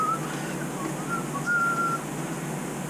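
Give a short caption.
A person softly whistling a few short, wavering notes of a tune, with a few faint clicks.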